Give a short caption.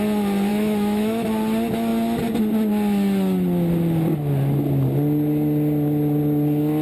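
Dirt-track race car engine at racing speed, heard from an onboard camera on the car.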